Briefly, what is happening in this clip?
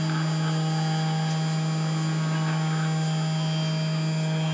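Desktop CNC PCB milling machine running a cut, its spindle motor giving a steady, even hum as the cutter works slowly through the stock.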